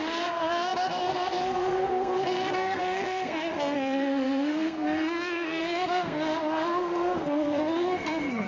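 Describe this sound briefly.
Competition car's engine held at high revs while it spins donuts, the pitch wavering up and down as the throttle is worked, with tyre noise.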